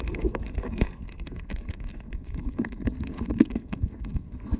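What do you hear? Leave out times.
Rubbing and rustling from a 360° camera strapped to a Yorkshire terrier's back as she walks and sniffs on a leash: fur, harness and leash moving against the camera.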